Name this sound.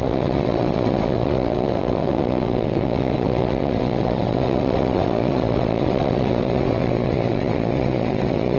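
airplane engine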